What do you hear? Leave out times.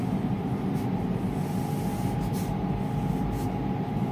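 Steady background hum with a faint high whine, under the light scratching of a ballpoint pen drawing on notebook paper.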